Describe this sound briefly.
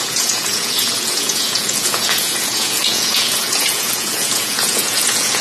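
Cabbage manchurian balls deep-frying in hot oil in a kadhai: a steady sizzle with many small crackling pops. It grows gradually louder as more balls are dropped into the oil.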